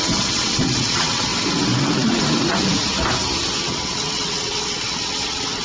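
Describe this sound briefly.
Steady hiss of running workshop machinery.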